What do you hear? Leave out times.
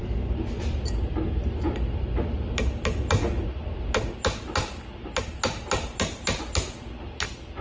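Small hammer tapping a part out of a Crescent Model 60 shotgun's action, driving it out the top.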